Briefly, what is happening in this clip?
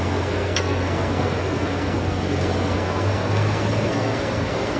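A steady, low engine or machinery hum.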